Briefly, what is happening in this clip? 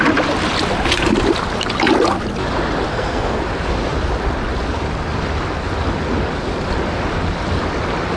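Steady rushing of a shallow river flowing past, with wind on the microphone.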